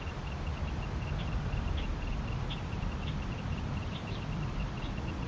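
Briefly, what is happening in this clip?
Wind rumbling on the microphone, with a faint, rapid, evenly spaced high chirping and a few scattered short higher chirps.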